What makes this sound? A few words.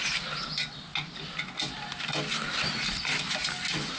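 hand tools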